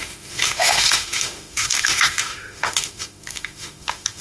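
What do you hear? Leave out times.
Pink slime pressed and kneaded by hand against a glass tray.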